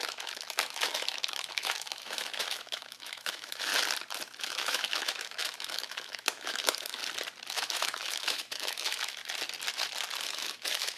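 Clear plastic packaging bag crinkling and crackling continuously as it is handled and pulled off a fishing reel by hand.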